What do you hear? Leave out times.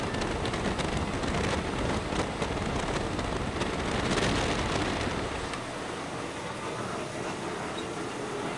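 A moving train, heard as a continuous rumble with wind gusting on the microphone.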